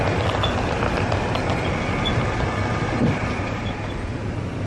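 Steady rain hiss with a low rumble beneath it, and one short low thump a little over three seconds in.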